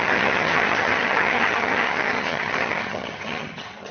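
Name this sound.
audience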